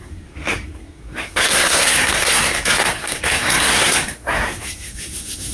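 Doritos 3D Crunch puffed corn snack being chewed close to the microphone: a run of loud, crisp crunching lasting about two and a half seconds, starting a little under one and a half seconds in, with a few softer crunches before and after it.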